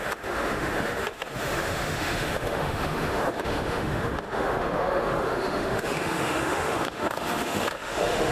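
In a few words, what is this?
skateboard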